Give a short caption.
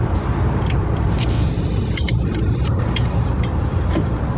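Scattered sharp metal clicks and clinks of locking needle-nose pliers working the spring hardware of a Toyota RAV4 drum brake, over a steady low rumble.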